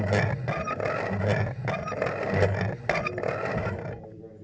bonifazius, bürknerstr. - coffee mill 1
20.02.2009 17:00 alte manuelle kaffeemühle / old hand-driven
coffee mill